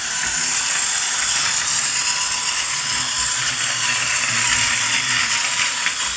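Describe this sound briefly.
A Plarail battery-powered toy E3 Tsubasa shinkansen's small motor and gearbox whir steadily as it runs along plastic track.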